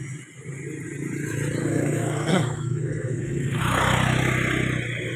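Motor vehicle engine passing by on the road, growing louder from about half a second in and loudest in the second half, with a brief rise in pitch about two and a half seconds in.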